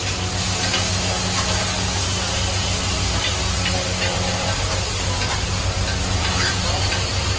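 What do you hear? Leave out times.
Burgers sizzling in fat on a large flat griddle, with scattered clicks and scrapes of a metal spatula against the griddle, over a steady low hum.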